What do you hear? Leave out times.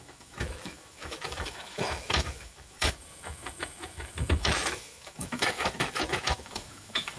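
Scattered light knocks, clicks and rustling from a sheet-metal desktop PC case being handled and shifted by hand, with about a dozen irregular sharp clicks among them.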